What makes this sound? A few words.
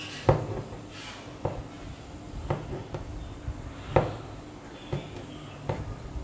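embroidery needle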